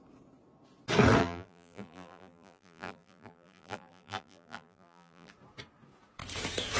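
Pump bottles being set down one after another on a plastic shower shelf: a string of light clicks and knocks. A short loud noise comes about a second in, and a louder, steadier noise starts near the end.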